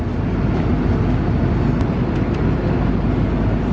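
Airliner cabin noise in flight: the steady, loud, low rumble of the engines and the air rushing past the fuselage. A brief click sounds about two seconds in.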